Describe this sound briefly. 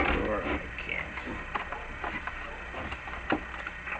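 A Realistic TRC-451 CB radio and its wiring being pushed and shuffled into a Jeep Cherokee's plastic dash opening by hand: irregular clicks, knocks and scrapes.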